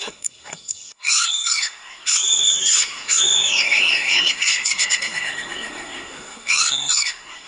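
A goat bleats briefly, then a flock of gulls calls for the rest of the time: loud squawking cries rising and falling in pitch, coming in repeated bouts from several birds at once.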